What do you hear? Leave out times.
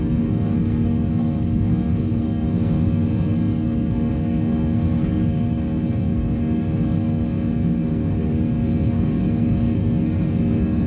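Jet airliner cabin noise during the climb after takeoff: steady engine noise, heaviest in the low end, with several steady whining tones over it and no change in level.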